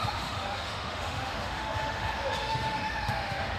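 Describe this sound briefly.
Basketball being dribbled on an indoor court amid the steady chatter of many voices echoing in a large hall.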